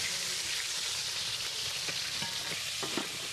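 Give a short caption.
Pieces of rohu fish frying in hot oil in a pan: a steady, loud sizzle.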